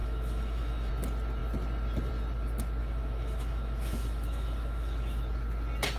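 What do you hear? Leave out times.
Knife scraping the spines off a prickly pear pad, heard as faint scattered ticks over a steady low machine hum with a thin steady whine.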